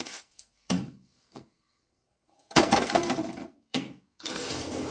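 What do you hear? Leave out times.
Kitchen handling sounds: irregular knocks and clatters of containers and utensils, with a few longer rustling or pouring stretches, as ingredients are added while marinating chicken.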